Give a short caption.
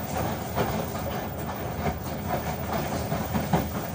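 LG front-loading washing machine drum turning a wet load on a quick wash cycle: water sloshing and hissing, with irregular soft knocks as the laundry tumbles.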